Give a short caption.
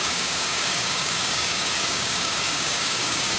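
Steady, loud machinery noise of banks of tape winding machines running, winding plastic tapes onto bobbins, with a faint steady whine.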